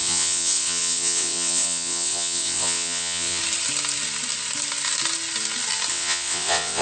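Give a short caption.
Chopped onion, carrot and celery sizzling in hot avocado oil in a stainless-steel stockpot while a wooden spoon stirs them.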